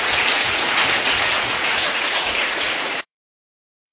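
Audience applauding, many hands clapping together, cutting off abruptly a little over three seconds in.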